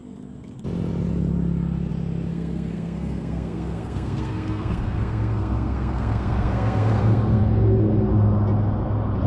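A motor vehicle's engine running close by, starting abruptly about half a second in and swelling around the middle before easing slightly.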